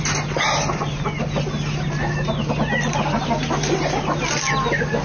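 Young Indian game chickens clucking and chirping softly, with a few short crunching steps on gravel and a steady low hum underneath.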